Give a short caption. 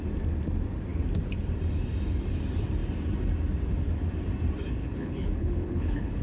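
Low, steady rumble of a car's engine and tyres on a wet street heard from inside the cabin.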